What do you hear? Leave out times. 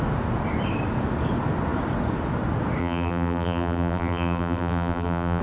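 Steady low rumbling background noise.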